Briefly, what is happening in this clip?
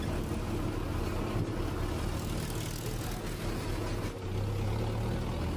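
A tractor engine running steadily, its sound deep and even.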